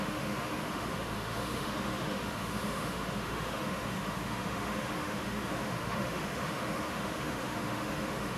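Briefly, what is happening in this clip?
JCB backhoe loader's diesel engine running steadily under load as the machine works through mud, a continuous low drone with no breaks.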